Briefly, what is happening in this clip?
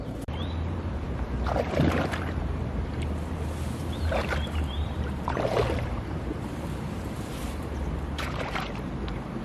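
Shallow river water splashing and sloshing in short, irregular bursts as a person wades and gropes with her hands in the shallows, over a steady low rumble.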